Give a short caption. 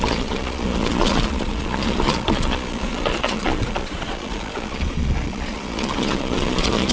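Mountain bike riding over a rough, rocky trail: tyre noise on dirt and stone, with the bike rattling and clattering over bumps and wind rumbling on the microphone.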